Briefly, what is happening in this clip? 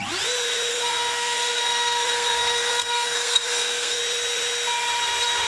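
Wood router motor running with a faint, steady high whine while cutting mortises in a strip of oak.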